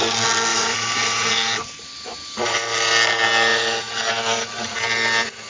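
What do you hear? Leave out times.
Handheld jigsaw cutting through 18 mm spruce plywood, its motor running steadily with the blade rasping through the wood.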